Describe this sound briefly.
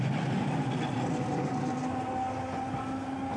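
Electric streetcars on street track: a tram running with a motor whine that glides in pitch over the rumble of its wheels on the rails.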